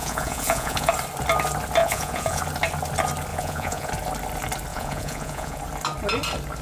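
Hot ghee tadka of dried red chillies and curry leaves sizzling and crackling as it is poured into a clay pot of fish curry, then a wooden spoon stirring it through the curry. A low steady hum runs underneath.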